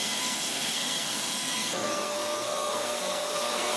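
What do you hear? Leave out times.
Steady hissing ambience of a car factory.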